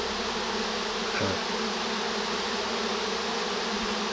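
Honeybee swarm buzzing in flight: a steady, dense drone of many bees together, a swarm that has left its hive and is settling into a cluster in the treetops.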